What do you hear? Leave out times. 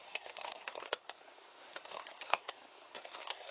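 Typing on a computer keyboard: spells of quick keystrokes broken by short pauses, with a few louder single key strikes standing out.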